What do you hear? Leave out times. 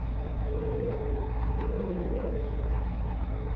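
Log truck's diesel engine running steadily as the truck drives over a gravel track.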